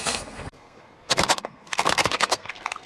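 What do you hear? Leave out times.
Car tyre rolling over small objects on asphalt and crushing them.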